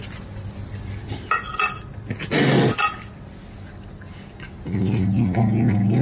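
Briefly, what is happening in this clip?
A few light metal clinks from a cat feeding at a stainless steel bowl of tuna.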